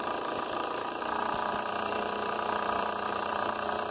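Magneto test bench's electric drive motor spinning a left-rotating Slick aircraft magneto, running steadily as the magneto fires across the bench's spark gaps; the hum firms up about a second in. The magneto is giving a good spark and tests good.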